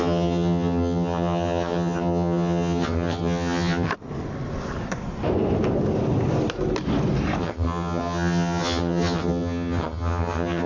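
Skateboard wheels rolling on concrete, with many sharp clacks of the board popping and landing.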